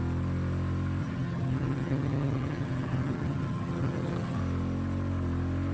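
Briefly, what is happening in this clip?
ATV engine running under throttle while being ridden along a dirt trail.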